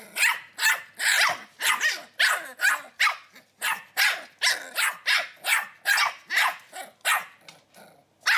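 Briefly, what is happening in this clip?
Keeshond puppies yapping back and forth at each other.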